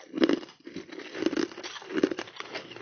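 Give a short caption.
Crushed ice being chewed: a dense run of crisp crunches with a steady chewing rhythm.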